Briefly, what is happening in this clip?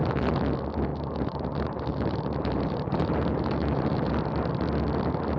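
Steady, loud wind rush buffeting a bike-mounted action camera's microphone during a fast road descent at nearly 40 mph, with a low rumble from tyres on the road beneath it.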